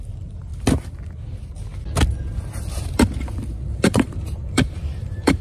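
A hand-held digging tool stabbing into red clay soil, about eight sharp thuds that come closer together as the digging goes on.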